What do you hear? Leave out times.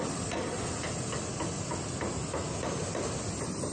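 Gas torch hissing steadily as it heats a new flywheel ring gear so that it expands enough to drop onto the flywheel. Irregular sharp clicks sound through the hiss, about fifteen of them.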